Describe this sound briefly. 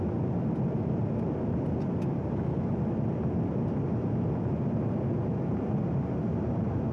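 Steady drone of an airliner cabin in flight: jet engine and airflow noise heard from a window seat, an even rumbling hiss that does not change.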